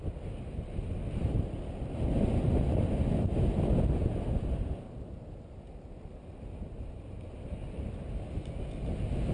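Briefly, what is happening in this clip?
Airflow buffeting the microphone of a paraglider in flight.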